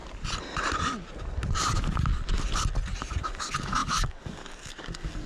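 A hiker breathing hard in short, irregular puffs while climbing a rocky slope, over a low rumble on the microphone.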